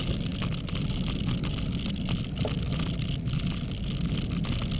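Wind and road noise on a bike-mounted camera as the bicycle rolls along, a steady rushing with small clicks and rattles from the bike now and then.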